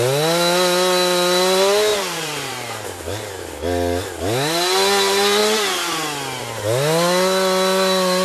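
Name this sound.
chainsaw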